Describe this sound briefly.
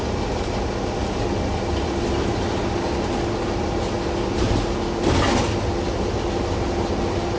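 Inside an Iveco Urbanway 12 Hybrid city bus pulling away.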